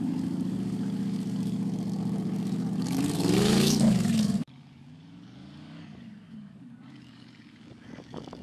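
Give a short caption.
A hot rod's open-header engine running loud and accelerating past, rising in pitch.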